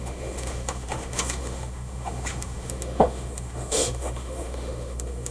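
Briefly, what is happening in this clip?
Light, irregular clicks and taps of hands and small tools on an RC buggy's plastic chassis as the gear housing screws are taken out, over a low steady hum.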